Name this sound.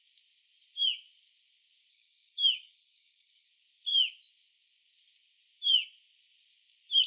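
chaffinch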